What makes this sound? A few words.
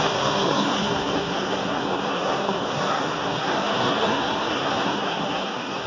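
ocean waves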